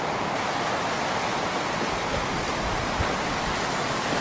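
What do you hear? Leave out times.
Steady rush of flowing water.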